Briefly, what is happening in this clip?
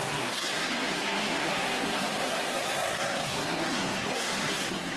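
Several off-road enduro motorcycles revving hard under load on a steep hill climb, with bikes passing close by; engine pitch rising and falling.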